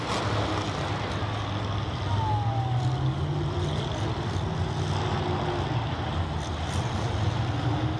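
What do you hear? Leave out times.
Several demolition derby cars' engines running together in a large stadium, a steady low rumble.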